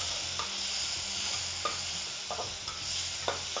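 Onion, tomato and chillies sizzling steadily in hot oil in an aluminium pressure-cooker pan, while a slotted metal spatula stirs and scrapes against the pan with several short knocks.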